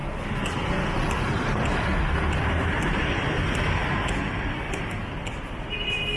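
City street traffic noise: a steady rumble of cars and other road vehicles. A brief high, steady tone sounds for about a second and a half near the end.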